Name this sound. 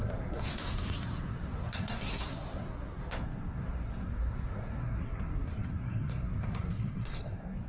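power drill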